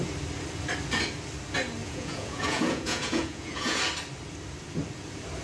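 Dishes and kitchen utensils clattering: a string of separate knocks and clinks as plates and utensils are handled, the loudest about two and a half seconds in.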